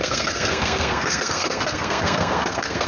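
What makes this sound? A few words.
steam locomotive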